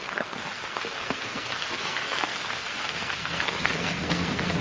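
Waste rock tipped from a mine cart rattling and trickling down a rubble spoil heap as many small irregular clicks. A low rumble comes in about three and a half seconds in.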